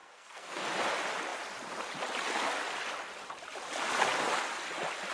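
A rushing noise that fades in from silence at the start and swells twice, about a second in and about four seconds in.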